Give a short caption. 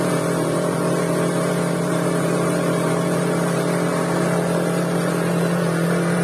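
A 50 hp outboard motor running at a steady cruising speed with a constant hum that does not rise or fall, over the rush of water and wind as the boat moves fast.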